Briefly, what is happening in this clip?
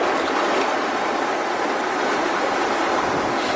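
Sea waves breaking and washing over a rocky shore: a steady rush of surf.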